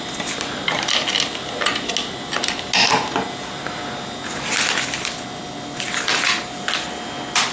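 Small scattered clicks and taps of plastic LEGO pieces being handled and pressed together on a wooden tabletop, with one sharper knock about two and a half seconds in.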